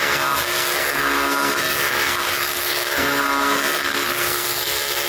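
Corded electric clippers running with a steady buzz while shaving short-pile faux fur. The buzz swells in brief bursts every second or two as the blade is pushed through the fur.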